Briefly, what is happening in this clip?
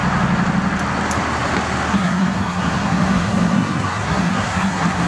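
Boat engine running steadily with a low, even drone, under a constant rush of wind and water.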